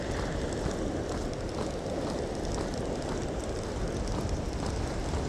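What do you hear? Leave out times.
Steady wind noise buffeting the microphone, with surf washing onto a shingle beach underneath.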